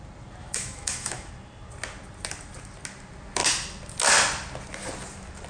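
Hands opening a taped cardboard box: a few light clicks and taps on the cardboard, then a short ripping rasp of packing tape pulling away from the cardboard a little after the middle, the loudest sound.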